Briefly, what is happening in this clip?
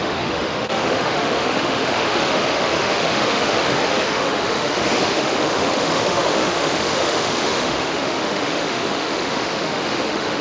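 Rough sea surf breaking on a sandy beach: a continuous wash of waves that swells and eases slowly in level.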